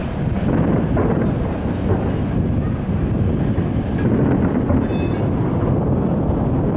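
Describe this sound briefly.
Fireworks display: aerial shells bursting one after another, blending into a continuous rumble with crackling.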